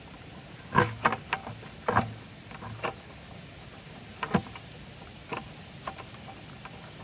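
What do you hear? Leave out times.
Baling twine being pulled and knotted around a white plastic 5-gallon bucket.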